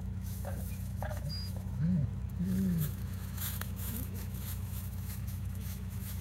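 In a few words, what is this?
animal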